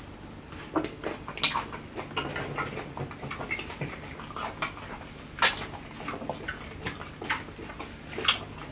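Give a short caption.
Close-up mouth sounds of people eating pounded yam and ogbono soup with their hands.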